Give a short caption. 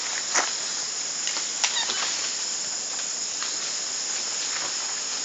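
Steady high-pitched drone of insects in tropical forest.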